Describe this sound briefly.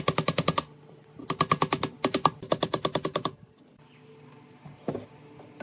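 Cordless drill driving screws into small metal hinges in repeated short bursts, several of them a rapid clattering run.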